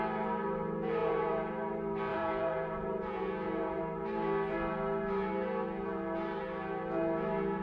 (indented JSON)
{
  "title": "Katedralna, Opole, Poland - (43) The cathedral bells",
  "date": "2016-11-13 12:00:00",
  "description": "Binaural recording of the cathedral bells in Opole.\nrecorded with Soundman OKM + Zoom H2n\nsound posted by Katarzyna Trzeciak",
  "latitude": "50.67",
  "longitude": "17.92",
  "altitude": "155",
  "timezone": "Europe/Warsaw"
}